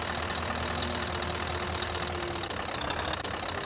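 Scania S620's 16-litre V8 diesel engine idling steadily, heard up close from the open engine bay with the cab tilted forward.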